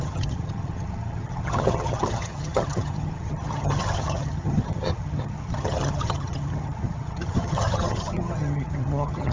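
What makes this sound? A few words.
canoe paddle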